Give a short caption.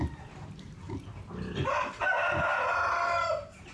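Pigs grunting in short, low, irregular grunts as two pigs touch noses through the pen bars.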